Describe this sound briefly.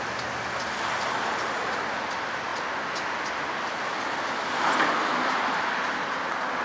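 The rear locomotive of a coal train, a BNSF ES44AC pushing as distributed power, passes and its steady rumble fades away, mixed with road traffic.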